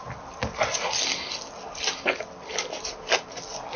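Close-miked chewing of pork belly and raw minari (water parsley) stalks: a run of crisp crunches and wet mouth clicks, with a louder wet burst near the end.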